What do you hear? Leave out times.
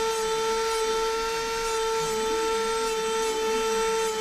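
Small Dremel-type rotary tool with a grinding wheel, running with a steady high-pitched whine while it lightly grinds the backs of band saw blade teeth to freshen their sharpness.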